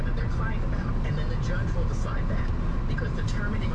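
Inside a car on a rain-wet freeway: a steady low rumble of engine and tyres, with faint talk-radio speech underneath.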